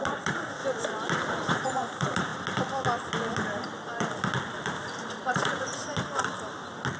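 Basketballs bouncing on a court floor: many sharp, irregular bounces, several a second and overlapping, as players dribble during practice, with voices faint behind them.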